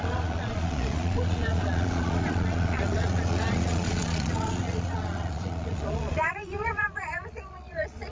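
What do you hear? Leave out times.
Motorcycle-drawn tuk-tuk heard from its passenger carriage while riding along a road: the motorbike's engine hums steadily, with road and wind noise and faint voices.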